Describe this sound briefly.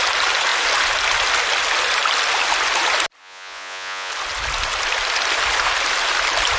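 A small mountain stream pouring in a little cascade into a pool: a steady rush and splash of running water.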